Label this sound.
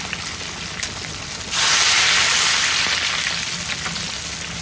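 deep frying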